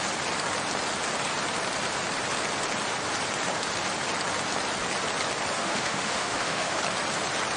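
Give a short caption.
Steady rain falling, an even wash of many drops with no single impacts standing out.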